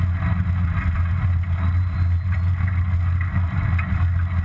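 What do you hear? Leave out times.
Steady low wind rumble on the microphone and road noise from a bicycle being ridden.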